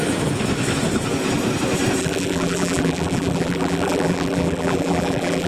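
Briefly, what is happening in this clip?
Train running along the track: a steady rumble of wheels on the rails with a clickety-clack.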